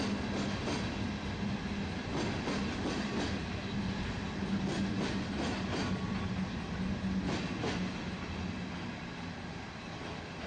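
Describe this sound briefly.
A freight train of Hoki 800 ballast hopper wagons hauled by an EF64 electric locomotive rolls slowly past, under a steady low hum.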